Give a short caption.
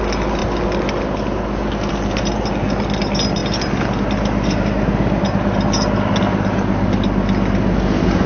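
Metal rings and a buckle on a webbing strap clinking lightly and irregularly as hands work the strap.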